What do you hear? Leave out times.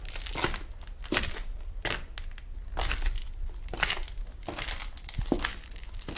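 Footsteps.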